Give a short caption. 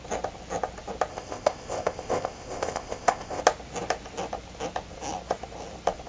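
Small hand screwdriver driving screws into the tail assembly of a foam RC model plane.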